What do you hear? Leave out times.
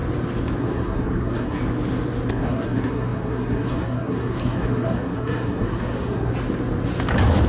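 A steady low hum runs throughout.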